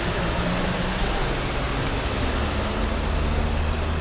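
A steady low mechanical drone under an even hiss.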